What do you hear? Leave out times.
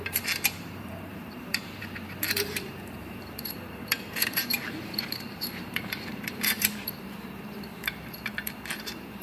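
Small metal engine parts clinking and tapping against each other and the cylinder head of a Thermo King engine as they are handled during an overhaul. The clicks come irregularly.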